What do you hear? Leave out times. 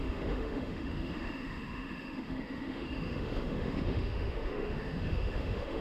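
YT Tues downhill mountain bike rolling fast down a packed-dirt trail: a steady rumble of tyres and rattling frame, picked up by a camera mounted on the handlebars.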